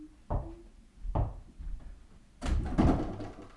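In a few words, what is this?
basketball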